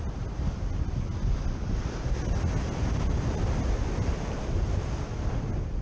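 Ocean surf breaking and washing against a concrete seawall: a steady rushing wash with a heavy low rumble, with wind buffeting the microphone.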